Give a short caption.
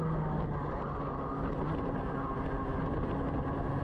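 Racing kart engine heard from on board at full race pace: its revs climb steadily along each straight and drop sharply when the driver lifts for a corner, several times over.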